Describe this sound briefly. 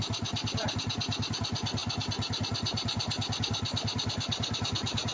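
Yamaha Mio Soul scooter's single-cylinder four-stroke engine, fitted with a Supra carburettor and running without an air filter, idling steadily.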